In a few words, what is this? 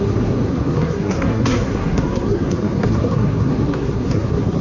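tablet typing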